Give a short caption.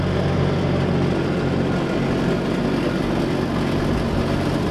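John Deere 8960's Cummins six-cylinder turbo diesel running steadily just after a cold start, with an exhaust leak that the owner points out.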